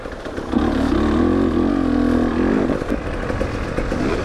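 KTM 250 two-stroke enduro bike's engine running under throttle on the trail. Its pitch climbs about a second in, holds for a couple of seconds, then drops back.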